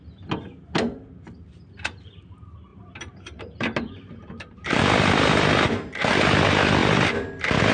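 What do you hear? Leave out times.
Cordless impact wrench hammering on the nuts of a propeller-shaft flange, loosening them to take the driveshaft off. It runs in a few short bursts.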